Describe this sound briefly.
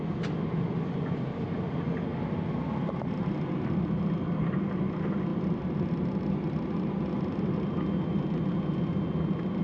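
Steady in-flight drone of a Boeing 777-300ER, heard inside the lavatory.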